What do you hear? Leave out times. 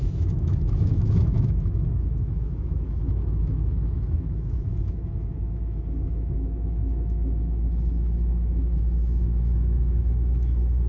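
Steady low rumble of a car's engine and tyres on the road, heard from inside the cabin while driving.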